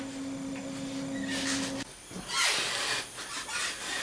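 Workbench handling noise: a sharp click just after the start, then rustling as things are moved about, over a steady hum that cuts off abruptly about halfway through.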